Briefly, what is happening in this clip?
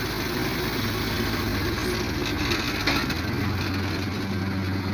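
Hyster forklift's engine running steadily with a low, even hum as it lifts and carries a pallet.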